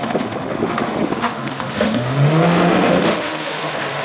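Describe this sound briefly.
Volkswagen Amarok V6 rally pickup at speed on a loose gravel stage: tyres crunching and spraying stones.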